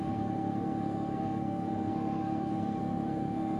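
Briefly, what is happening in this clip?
Boeing 777-200ER jet engines heard inside the passenger cabin during climb-out: a steady drone with two held tones over a low rumble.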